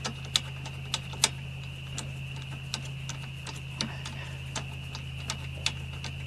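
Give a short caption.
A metal spark plug socket turned by hand, threading a new spark plug into the aluminium cylinder head of a two-cylinder Briggs & Stratton engine.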